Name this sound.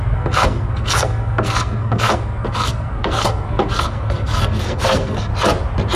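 scraper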